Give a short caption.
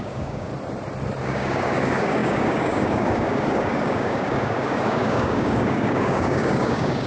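Small sea waves washing onto a sandy shore and running up the beach in foam.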